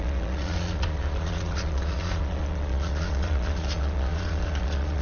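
Steady low electrical hum, with faint scattered clicks and rustles as hands press clay-pebble-filled net pods into a styrofoam raft; one slightly louder click near the end.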